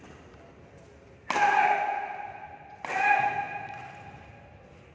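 Badminton rally in an echoing hall: a few light shuttlecock hits, then two loud sharp racket hits about a second and a half apart, each ringing out for about a second.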